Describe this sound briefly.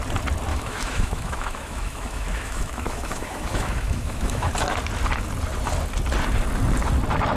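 Mountain bike ridden over a rough trail: wind buffeting the microphone over a steady rumble, with irregular rattles and knocks as the bike goes over bumps.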